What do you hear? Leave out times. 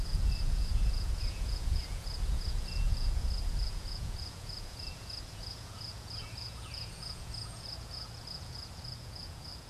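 Crickets chirping in a steady rapid pulse throughout.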